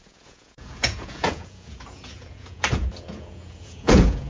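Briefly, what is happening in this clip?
A string of separate knocks and thuds as gear is handled and loaded into the Ford Bronco's cargo area.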